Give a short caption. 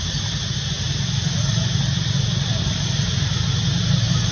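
Steady outdoor ambience: a continuous high insect drone over a constant low rumble, with no distinct events.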